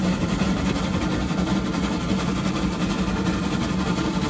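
NZR Wa-class steam locomotive Wa 165 running along the line, heard from the front of the engine: a loud, steady rumble with no separate exhaust beats standing out.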